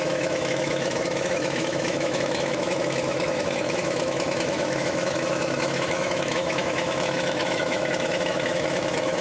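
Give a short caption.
Yamaha 150 HP HPDI outboard, a direct-injected V6 two-stroke, running steadily at idle with its cowling off.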